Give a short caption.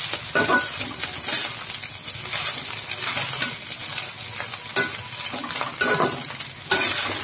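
Slotted steel spatula stirring and scraping rice through a hot kadai, with repeated short scrapes against the pan over a light frying sizzle.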